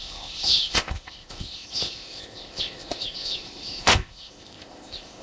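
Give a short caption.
Birds chirping.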